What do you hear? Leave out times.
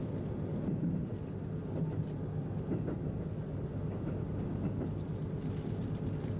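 Diesel train running, heard from inside the carriage: a steady rumbling drone with a few light clicks.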